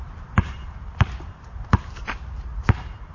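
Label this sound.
basketball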